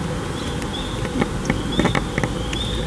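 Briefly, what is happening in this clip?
Tree frogs calling.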